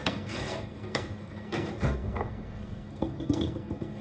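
Small kitchen knife cutting red bell pepper on a plastic cutting board: a run of sharp knocks and scrapes as the blade hits and drags across the board, with the pieces scraped off into a glass jar.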